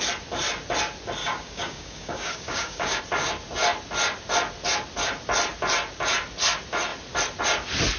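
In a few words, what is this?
pastel pencil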